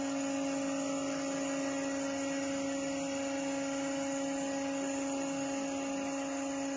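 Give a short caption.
Steady hum and hiss from the nail-penetration test setup while a pierced cylindrical lithium cell vents smoke.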